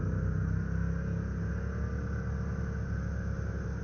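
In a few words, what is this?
UTV engine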